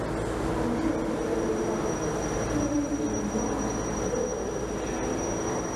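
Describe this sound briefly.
Victorian Railways K class steam locomotive K190 standing at a platform, steam hissing over a steady mechanical hum.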